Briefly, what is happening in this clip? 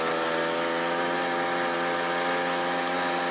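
Snowmobile engine running steadily while towing a sleigh over snow.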